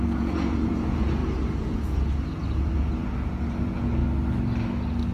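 A nearby engine running steadily: a low rumble with a constant hum.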